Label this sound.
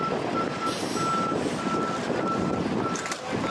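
backup alarm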